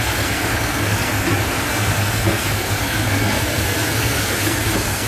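Kitchen range hood extractor fan running with a steady hum and rush, over chicken and shiitake mushrooms sizzling in a frying pan.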